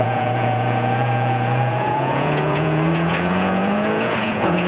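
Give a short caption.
Opel Astra GSi rally car's four-cylinder engine heard from inside the cabin, at hard throttle on a gravel stage: the revs climb and drop back sharply with each gear change, with stones clicking against the car.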